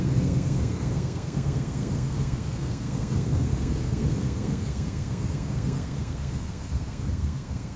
Sound effects > Natural elements and explosions
THUN-Samsung Galaxy Smartphone, CU Thunder, Ripple, Boom Nicholas Judy TDC
A thunder ripple and boom.